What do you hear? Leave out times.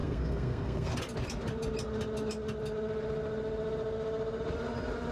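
Seaton Tramway narrow-gauge electric tram car running along the track, heard from the driver's cab: a steady rumble with wheels clicking over the rails and a whine from the drive that rises slightly in pitch.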